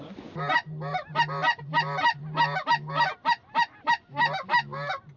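Geese honking in a quick, regular series of short calls, about three a second, starting about half a second in and stopping shortly before the end.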